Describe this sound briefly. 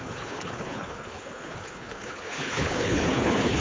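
Small Atlantic Ocean waves breaking and washing in over rocks at the shoreline, the surf swelling and fading as each wave comes in.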